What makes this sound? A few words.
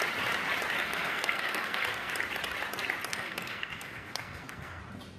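applause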